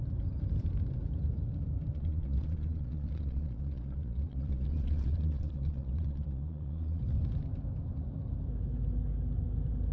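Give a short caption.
Inside a moving bus: steady low rumble of the engine and tyres on the road.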